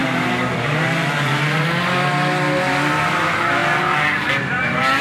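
Several junk-car engines running hard at once, their pitches rising and falling as the drivers rev and lift.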